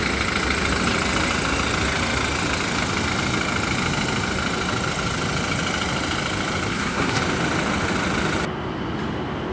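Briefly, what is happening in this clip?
BMW N20 turbocharged 2.0-litre four-cylinder engine of a 2013 BMW X3 xDrive28i running steadily at idle.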